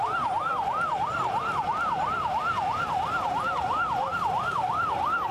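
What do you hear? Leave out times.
Police vehicle siren sounding continuously in a fast yelp.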